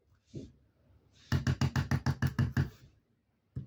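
Wooden-backed rubber stamp tapped rapidly against the ink pad or paper, a run of about a dozen quick knocks, roughly eight a second, lasting about a second and a half, followed by a single click near the end.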